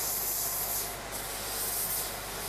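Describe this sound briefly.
A spotting-table steam gun hissing in repeated bursts as it flushes steam through a stained garment.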